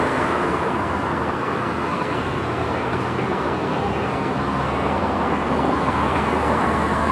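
Diesel freight locomotives running steadily as the train approaches slowly: a constant low engine rumble under a broad wash of noise.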